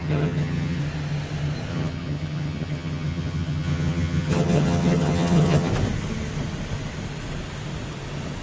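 Cable-car gondola ride heard from inside the cabin: a steady hum, then about four and a half seconds in a louder rattling rumble for a second and a half, easing back to a steady rush that slowly fades.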